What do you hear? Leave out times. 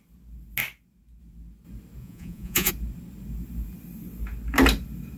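Sharp mechanical clicks of buttons being pressed on a Yamaha K-960 cassette deck.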